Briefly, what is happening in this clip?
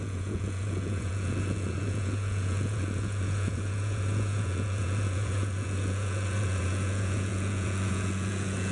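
Case IH 1056 XL tractor's six-cylinder diesel engine running steadily under load while pulling a four-furrow plough and packer through the soil.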